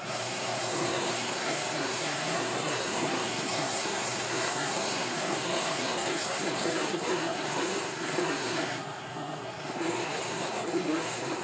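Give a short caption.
Buffing machine running steadily with a constant hum, its spinning felt wheels hissing as they buff the dyed finish of a briar pipe. The hiss drops out briefly several times while the hum carries on.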